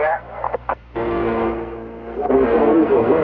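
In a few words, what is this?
radio voices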